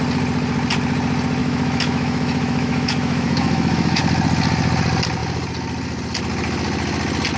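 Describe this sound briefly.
Small stationary engine running steadily, driving a sugarcane crusher through long flat belts.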